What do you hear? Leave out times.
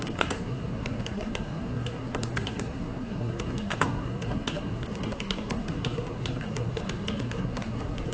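Typing on a computer keyboard: a quick, irregular run of key clicks, over a faint steady hum.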